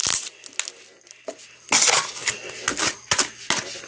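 Red slime being stretched and squished by hand: a sharp pop about a third of a second in, then a run of irregular clicks and crackles from about two seconds in.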